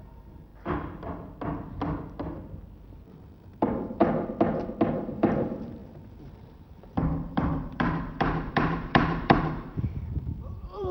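Knocking on an upturned wooden table: three runs of sharp blows, about three or four a second, with short pauses between. Near the end a person's voice gives one long falling groan.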